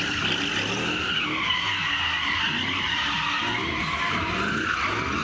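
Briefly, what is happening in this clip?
Car drifting: the tyres screech in a wavering squeal while the engine revs rise and fall over and over as the throttle is worked.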